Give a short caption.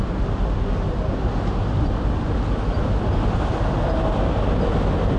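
Steady running noise of a lake passenger boat underway, with wind buffeting the microphone and water rushing past the hull.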